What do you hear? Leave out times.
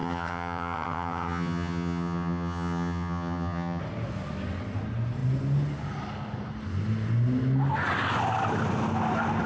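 Ford Focus RS Mk1's turbocharged 2.0-litre four-cylinder engine revving up and dropping back again and again as the car accelerates, shifts and brakes, with bursts of tyre squeal through the corners.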